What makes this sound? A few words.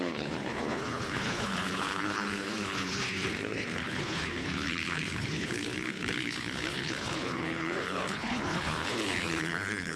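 dirt bike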